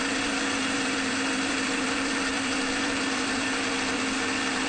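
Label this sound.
blender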